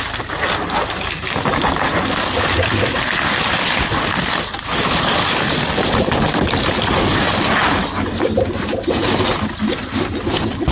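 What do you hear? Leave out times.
Dry leaves rustling and crinkling irregularly as they are handled, with a few sharp knocks.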